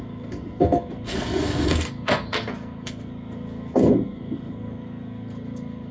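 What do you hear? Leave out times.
Hand-tool woodwork.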